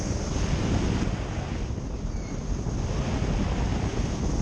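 Wind buffeting a camera's microphone during a tandem parachute descent under an open canopy: a loud, steady rushing noise, heaviest in the low end, swelling and easing slightly.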